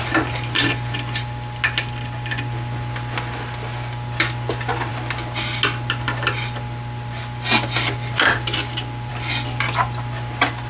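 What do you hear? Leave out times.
Scattered light clicks, taps and scrapes of a hand tool and small metal parts as a magnetic DRO scale is unscrewed and handled on a mini lathe.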